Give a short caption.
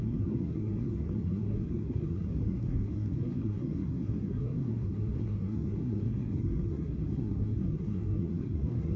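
Steady low rumble of an airliner's engines and rushing air, heard inside the passenger cabin during the descent to land.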